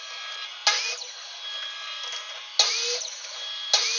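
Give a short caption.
Sliding compound miter saw making four quick 45-degree cuts through 3/4-inch boards: four loud, short bursts as the spinning blade goes through the wood, over the steady whine of the saw.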